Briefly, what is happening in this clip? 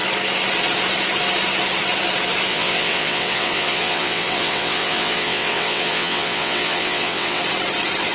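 Band sawmill running steadily as it saws mahogany logs, a constant machine hum under the blade's cutting noise.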